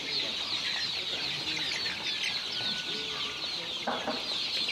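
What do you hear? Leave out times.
A large flock of young chickens in a crowded poultry house peeping continuously in a dense, high-pitched chorus of overlapping short calls.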